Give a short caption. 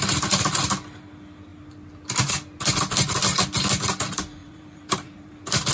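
Olivetti Lettera 25 manual portable typewriter being typed on.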